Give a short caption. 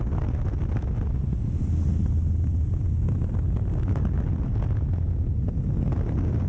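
Great Lakes 2T-1A-2 biplane's four-cylinder Lycoming engine and propeller running with a steady drone, heard from the open cockpit.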